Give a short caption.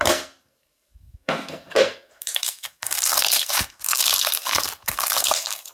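Slime with foam beads being squished and mixed by hand.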